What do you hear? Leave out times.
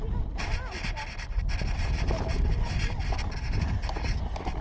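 Mountain bike ridden over bumpy grass and dirt, heard from a handlebar-mounted camera: a constant low rumble with frequent knocks and rattles from the bike. Voices come through now and then.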